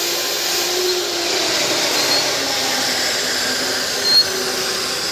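Motor-driven hydraulic pump running steadily to power a hydraulic lug crimper, a loud even motor noise with a faint high whine. There is a brief louder burst about four and a half seconds in.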